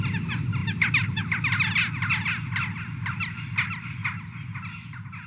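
Many birds calling in a dense run of short, quick chirps over a low steady hum, fading out near the end.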